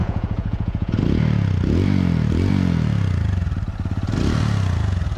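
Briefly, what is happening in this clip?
TVS Apache RTR 200 4V's single-cylinder engine, fully warmed up, idling through an aftermarket Akrapovic-branded silencer.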